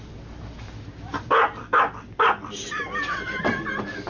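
Three short, loud shouts from a person, about half a second apart, followed by a wavering high-pitched voice held for about a second.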